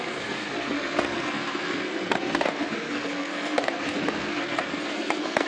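Fireworks display: a dense, continuous noise of bursting fireworks with sharp bangs scattered through it, several coming close together about two seconds in and again near the end.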